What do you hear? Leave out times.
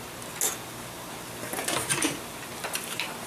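Scattered light taps and clicks of a foam model-plane wing and small plastic parts being handled and set down on a wooden tabletop.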